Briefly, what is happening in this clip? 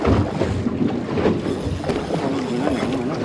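Small boat adrift at sea, with water slapping the hull, wind on the microphone and scattered small knocks.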